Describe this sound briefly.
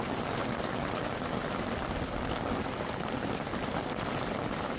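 Heavy rain pouring steadily, a dense patter of drops striking the ground and nearby surfaces, getting a little louder as it goes on.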